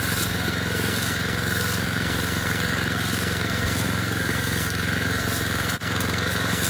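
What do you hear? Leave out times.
Small walk-behind rice binder's engine running steadily, with an even, buzzing drone.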